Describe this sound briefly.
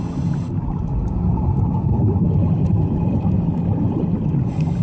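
Scuba regulator free-flowing underwater: a continuous rumble and gurgle of escaping air bubbles.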